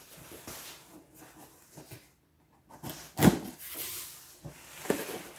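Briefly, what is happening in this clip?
Cardboard shipping boxes being handled: the top box is slid off a stack and set down on a table.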